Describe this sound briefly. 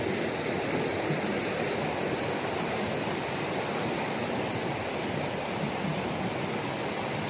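A creek's water flowing in a steady, even rush.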